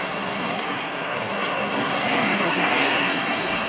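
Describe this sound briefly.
A single-car JR West 125 series electric railcar passing at speed.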